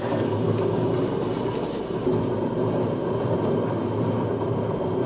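An Escher spiral dough mixer starts up suddenly about a quarter second in, then runs steadily with a rumbling hum as its hook kneads bread dough in the steel bowl.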